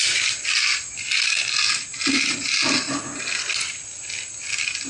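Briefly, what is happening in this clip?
Small toy car being rubbed back and forth on the floor to wind its pull-back motor, its gears giving a series of short ratcheting whirrs before it is let go.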